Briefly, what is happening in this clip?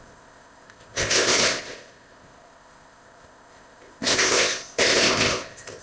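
Kitchenware being handled.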